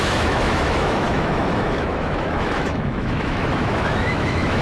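Loud, steady wind buffeting the microphone over the rumble of the Yukon Striker's steel B&M dive-coaster train running at speed along the track.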